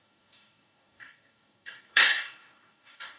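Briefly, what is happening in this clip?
A screwdriver and screws clicking and knocking against the steel body of a drum coffee roaster as a part is screwed onto its back.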